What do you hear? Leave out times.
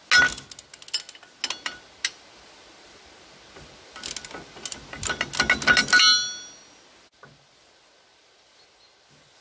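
Socket ratchet wrench clicking as it works bolts loose on a tractor's rear linkage.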